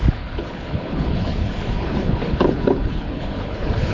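Wind buffeting an action-camera microphone over choppy water slapping around a kayak, a steady low rumble. Two short knocks come about two and a half seconds in.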